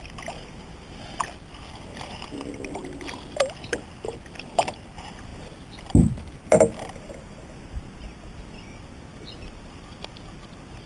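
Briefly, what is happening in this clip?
Small clicks and rustles of fly line and gear being handled in a plastic kayak.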